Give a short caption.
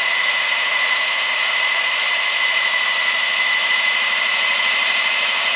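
KOR-IT K-806 1500-watt electric core drill, stand-mounted, running under load as its core bit is fed down into wet concrete.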